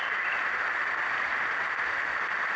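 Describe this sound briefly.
A steady chorus of frogs calling, held around one pitch.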